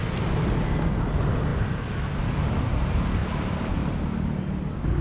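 Wind buffeting the microphone over small waves washing against a rocky shore, with a steady low hum underneath.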